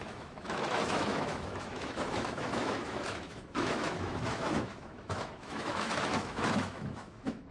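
A large clear plastic dust sheet crinkling and rustling as it is spread and smoothed over a mixing console, in about three bursts of crackling with small clicks.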